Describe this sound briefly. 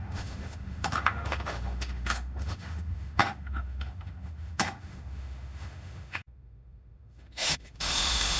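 Cordless drill spinning a wire wheel brush against a cast copper ingot clamped in a bench vise, scouring off the casting scale in several runs with short stops between them. Before it, scattered light clicks and knocks over a low hum.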